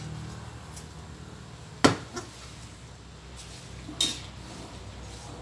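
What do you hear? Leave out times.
Metal spatula stirring food in a steel wok, knocking and scraping against the pan with about eight sharp, irregular clanks.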